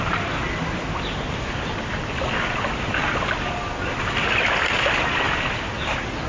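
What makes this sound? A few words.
water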